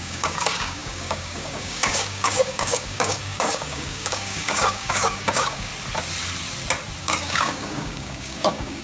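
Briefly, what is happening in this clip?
Metal spatula scraping and knocking against a metal wok as broccoli, carrots and pork are stir-fried, over a steady sizzle.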